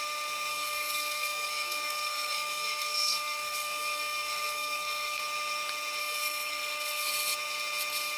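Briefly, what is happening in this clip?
Old Delta bench-top wood lathe running with a steady whine while a hand-held turning tool cuts a spinning acrylic pen blank, giving a continuous hissing scrape.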